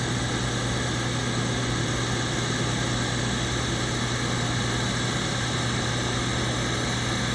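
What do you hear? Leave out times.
TIG (GTAW) arc burning on stainless steel pipe during tack welding: a steady hiss with a low hum underneath.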